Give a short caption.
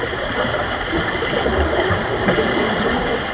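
Pool water heard through an underwater microphone as underwater rugby players in fins swim and scramble around the goal.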